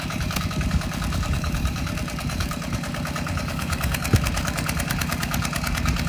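Diesel tractor engine idling steadily with an even, fast firing rhythm, plus two short knocks several seconds apart.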